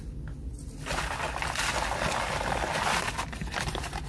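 Hands scooping loose garden soil and tipping it into a coffee bag: a soft rustle of dirt, then a few crinkles and crackles of the bag near the end.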